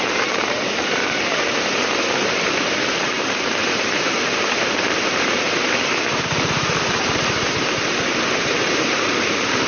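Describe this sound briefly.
Muddy floodwater in a swollen river rushing and churning, a steady loud rush of water.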